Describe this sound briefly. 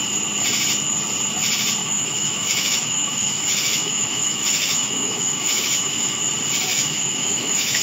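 Crickets chirping.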